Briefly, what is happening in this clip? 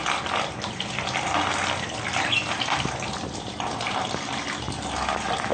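A thin stream of running water pouring steadily onto a wire birdcage, splashing on the bars and the budgies bathing beneath it.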